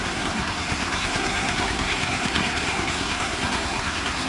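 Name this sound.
diesel engine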